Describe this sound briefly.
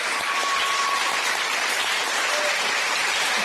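Audience applauding steadily.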